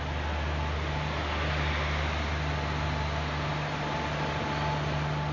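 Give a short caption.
Indian Railways WAG-5 AC electric locomotive rolling slowly past at close range, with a steady low hum under general running noise.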